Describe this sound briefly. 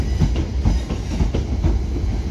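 Gatwick Express Class 387 electric multiple unit running slowly past: a low rumble of wheels on rail that swells as it nears, with frequent clicks over the joints and points.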